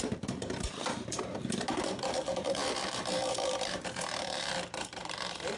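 Two Beyblade Burst tops ripped from ripcord launchers at once, then spinning and colliding in a clear plastic Beystadium. A dense whirring scrape is broken by many sharp clicks of impacts, and it eases off in the last second or so.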